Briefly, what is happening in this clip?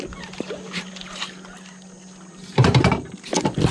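A small snook being fought on a spinning rod beside a boat: irregular splashes and knocks.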